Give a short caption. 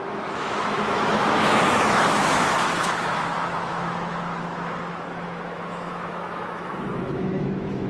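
Suzuki Swift Sport's turbocharged four-cylinder engine running hard at full throttle with an upgraded turbo, heard from inside the cabin as a steady engine note.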